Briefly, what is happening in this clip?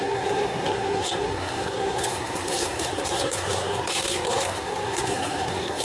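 A stir stick working through resin and iridescent film shards in a clear plastic cup: a few soft clicks and scrapes of the stick against the cup, scattered through a steady low room hum.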